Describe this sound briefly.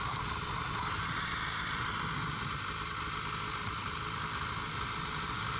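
Ski-Doo snowmobile's two-stroke engine idling steadily.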